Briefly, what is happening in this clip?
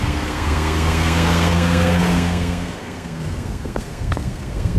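Street traffic: motor vehicles pass, their engines swelling and fading several times.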